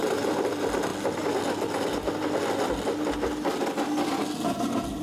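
Etzel Max I high-power countertop blender running at full speed, crushing frozen strawberries and ice cubes, with chunks clicking against the jar. The sound enclosure is open at first and is closed about four and a half seconds in, which takes some edge off the sound.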